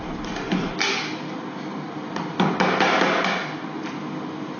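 Hammer striking a steel chisel to crack and knock the dental-plaster investment mould off a freshly cast aluminium figure. There is one sharp knock about a second in, a quick run of lighter taps around the middle, and another sharp knock near the end.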